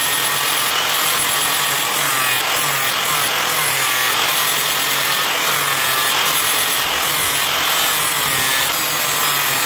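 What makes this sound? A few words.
angle grinder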